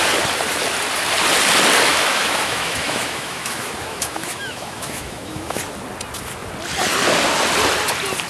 Tregastel, Bretagne, France - walking on the beach [grève blanche]
Trégastel, Grève blanche, un soir.Marche sur la plage auprès des
vagues.quelques voix et mouettes au loin.Pieds dans le sable.
Trégastel Grève blanche Beach.Walking on the beach, waves
footsteps on sand.Somes voices and seagulls.